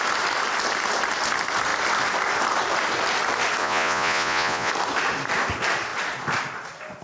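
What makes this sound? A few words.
applause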